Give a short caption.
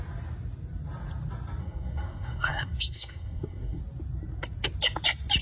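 Baby macaque giving short, high-pitched squeaks that bend in pitch, a few times.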